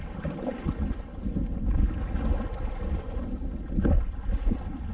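Wind buffeting the microphone over choppy lake water while a kayak is paddled, with one louder brief sound about four seconds in as the paddle swings through.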